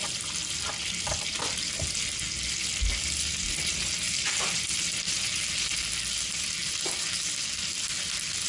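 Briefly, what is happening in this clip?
Chopped onions frying in melted butter in a small skillet.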